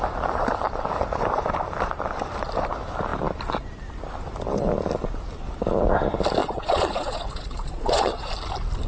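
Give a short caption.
Water sloshing and splashing as a hooked pike fights at the surface beside a float tube.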